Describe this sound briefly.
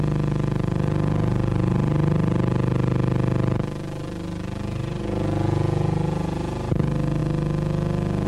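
Military vehicle engines running in a steady drone.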